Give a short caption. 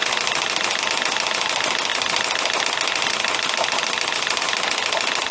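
Stuart D10 twin-cylinder model steam engine running fast under steam, a rapid, even beat of exhaust chuffs and mechanical clatter as it belt-drives a small generator.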